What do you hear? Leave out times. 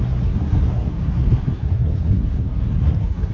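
A car driving along a road: a steady low rumble of wind buffeting the microphone and road noise.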